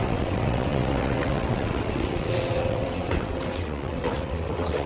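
Steady machinery hum with a rushing noise throughout. A door latch clicks as the door is opened at the start, and a few light knocks and clicks follow about three seconds in as she steps through the doorway.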